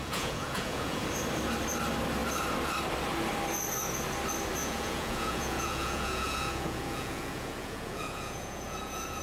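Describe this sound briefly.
A single-car diesel railcar runs close past the platform.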